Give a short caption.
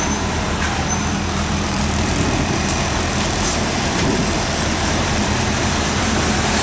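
Articulated diesel lorries with refrigerated trailers driving slowly past and turning, engines running steadily under tyre and traffic noise.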